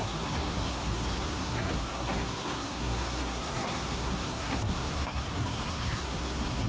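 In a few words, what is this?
wild dog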